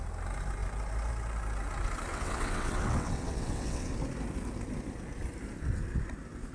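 A road vehicle's engine running close by, with a low steady hum and a rushing noise that swells about one and a half seconds in and fades a couple of seconds later, as a vehicle goes past.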